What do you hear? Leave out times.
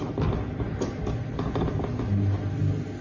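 Battered croissant frying in the hot oil of a deep fat fryer.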